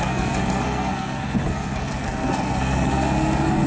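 Diesel tractor engine running steadily as it pulls a loaded soil trolley, with one brief knock about one and a half seconds in.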